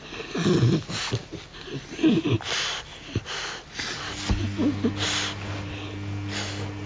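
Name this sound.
dog breathing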